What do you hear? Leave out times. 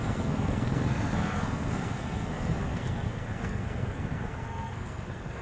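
Wind rushing over the microphone on a moving motorcycle, with the motorcycle's running and road noise underneath.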